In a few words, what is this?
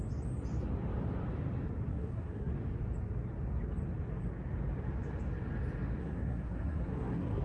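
engine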